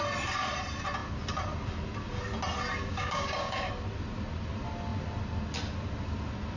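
A metal utensil scrapes and clinks in a stainless steel frying pan in a few short bursts, over the steady hum of a kitchen range hood extractor fan.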